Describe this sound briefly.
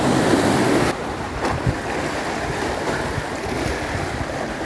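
Sea waves washing in with wind buffeting the microphone.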